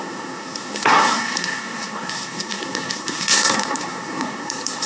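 Handling noise from a power cord's plastic plug and paper label: one sharp knock about half a second in, then a quick run of clicks and rustles near the middle, and a few faint ticks after.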